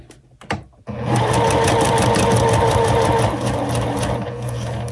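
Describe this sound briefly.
Domestic electric sewing machine stitching a quarter-inch seam through quilting cotton: a brief burst of fast, even needle strokes, a pause.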